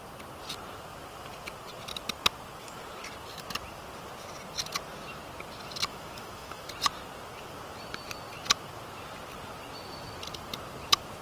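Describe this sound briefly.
Knife whittling a wooden fork: faint, irregular crisp clicks as the blade cuts and pares the wood.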